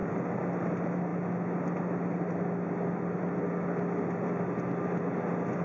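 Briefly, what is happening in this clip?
Airbus A320 cabin noise at a window seat over the wing: steady jet engine drone with a low hum and airflow hiss, the aircraft descending on its arrival.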